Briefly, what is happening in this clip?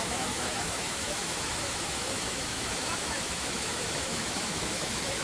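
Trevi Fountain's cascades pouring over the travertine rocks into the basin: a steady, unbroken rush of falling water, with indistinct chatter of voices underneath.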